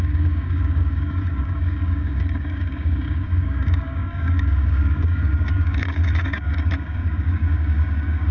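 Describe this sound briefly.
Golf cart driving along a paved road, heard from a camera mounted on the cart: a loud, steady low rumble of wind and road noise.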